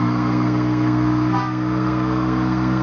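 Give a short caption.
Ford 3.5 L EcoBoost twin-turbo V6 in a 2014 F-150, straight-piped with the mufflers removed, running on a chassis dyno.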